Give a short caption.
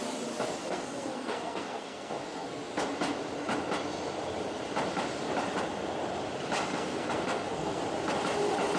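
Keihan 8000-series electric train running out of the station: wheels clatter over rail joints in quick clicks.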